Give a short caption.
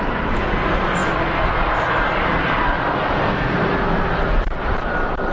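Jet engine roar from an Airbus A330-243F freighter, its Rolls-Royce Trent 700 turbofans at approach power as it comes in low on final with gear down.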